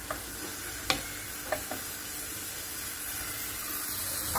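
Green peas and diced onion sizzling faintly in oil in a non-stick frying pan, with about three light taps of a wooden spatula on the pan in the first two seconds.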